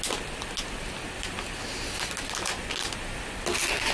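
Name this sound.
snack bag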